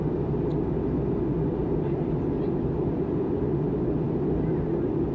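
Airbus A320 cabin noise in flight: the steady low drone of the jet engines and rushing air, even and unchanging throughout.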